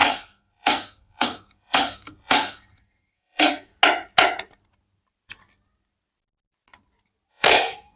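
Thin plastic surprise-egg shell clicking and crackling in the hands, about nine sharp clicks roughly half a second apart, then a pause and one louder crack near the end as the halves pop apart.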